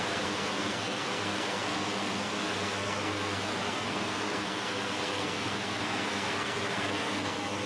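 Steady rushing noise with a low, steady hum underneath.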